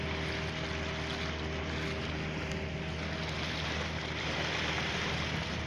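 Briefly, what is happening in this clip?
A small boat's outboard motor running at speed while the boat planes, with water rushing and spraying along the hull.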